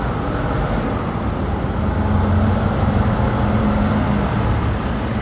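NS Sprinter New Generation (SNG) electric train approaching from a distance: a steady rumble with a low hum that swells between about one and a half and four and a half seconds in.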